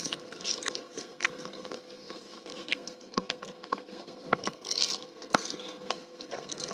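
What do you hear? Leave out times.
People chewing cilok, chewy tapioca balls, close to a handheld microphone: scattered small wet mouth clicks and smacks. A faint steady hum runs underneath.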